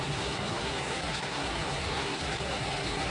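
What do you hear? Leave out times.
Kubota M7172 KVT tractor's diesel engine under load and a Valentini Apache 2000 forestry mulcher's rotor grinding and crushing stones in rocky soil.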